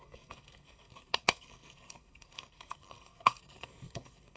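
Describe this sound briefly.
Paper die-cut embellishments rustling and small pieces clicking against a cardboard box as hands sort through them.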